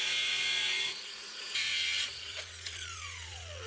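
Handheld electric cutting tool cutting the excess off the battery tie-down's threaded J-hook rods. It starts suddenly and runs loud for about a second, eases, runs loud again briefly about two seconds in, then winds down with a falling whine toward the end.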